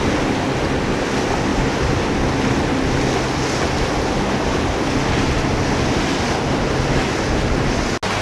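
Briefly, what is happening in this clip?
Outboard motors of a center-console fishing boat running steadily as it passes at speed, over the rush of its wake and wind.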